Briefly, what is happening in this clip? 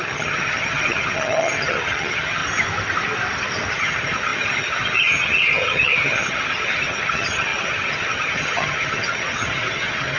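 Steady high-pitched drone of insects.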